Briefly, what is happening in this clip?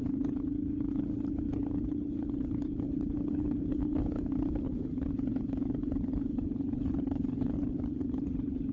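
Trail motorcycle engine running at a steady pitch while riding a rough gravel track, over a continuous rough low rumble.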